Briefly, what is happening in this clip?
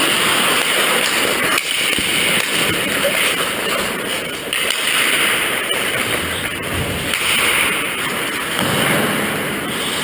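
Ice hockey play close to the goal: skate blades scraping and carving the ice, with scattered sharp clacks of sticks and puck.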